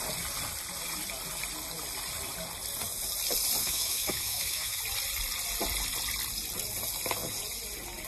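Water pouring from a watering can's rose spout onto bare soil around seedlings: a steady splashing hiss that eases off near the end.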